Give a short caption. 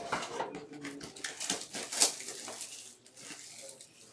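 Foil-wrapped trading-card packs crinkling and being set down in stacks on a table while a cardboard card box is opened and handled. Irregular sharp clacks mix with rustling.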